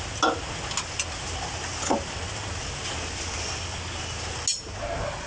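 A few separate metallic clinks of a steel socket and beam-type torque wrench being fitted onto and moved between cylinder head bolts, the sharpest about four and a half seconds in, over a low steady hum.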